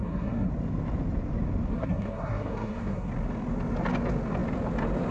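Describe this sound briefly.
JCB backhoe loaders' diesel engines running steadily as the machines drive and work earth, with a few sharp knocks.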